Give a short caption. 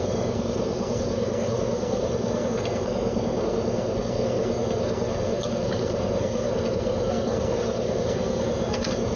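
Steady hum of an idling engine, with a few faint clicks.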